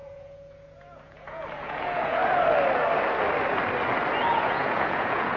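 The last chord of an electric guitar dies away. About a second in, a live audience breaks into steady applause with whoops and whistles at the end of the blues number.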